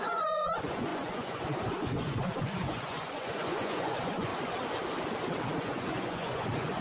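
Hurricane storm-surge water rushing and breaking in waves, with wind, as a steady roar of noise. A short pitched cry sounds about half a second in.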